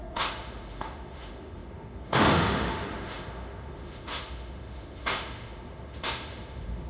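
Honor guard drill impacts: six sharp clacks spaced about a second apart. The one about two seconds in is much louder and rings out for about a second.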